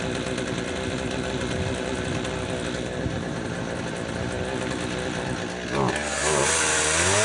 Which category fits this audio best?
Sound effects > Other mechanisms, engines, machines